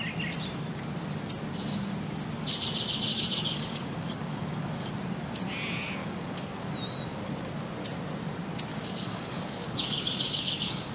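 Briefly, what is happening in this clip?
Birds chirping.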